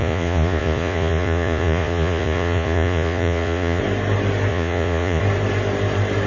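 Indesit front-loading washing machine running steadily: a constant low motor hum with a few steady higher tones over an even whirring noise.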